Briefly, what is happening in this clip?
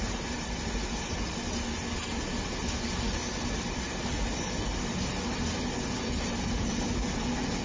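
Brand-new BEML three-phase AC MEMU electric train, two sets coupled, rolling past on departure: a steady rumble of wheels on rail with a steady low hum and a few sharp clicks.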